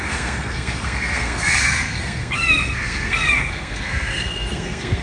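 Crows cawing: several short harsh caws about a second apart, over a steady low background rumble.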